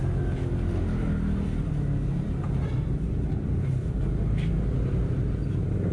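Electric corn grinding mill running steadily while dried corn is fed into its hopper and cracked.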